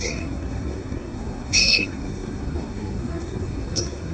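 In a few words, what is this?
canary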